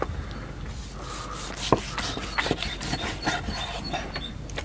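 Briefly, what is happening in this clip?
A chef's knife slicing through a grilled tomahawk steak on an end-grain wooden cutting board. The blade makes quiet rubbing strokes through the meat, with several short sharp ticks as it meets the board.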